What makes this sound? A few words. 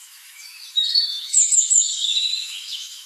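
bird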